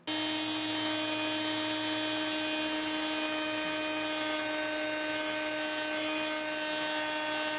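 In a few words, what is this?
grinder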